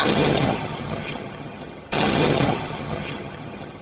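A rifle shot fired from the tree stand, a sharp loud crack whose echo rolls away through the woods over about a second. A second, quieter bang follows about two seconds later and also fades slowly.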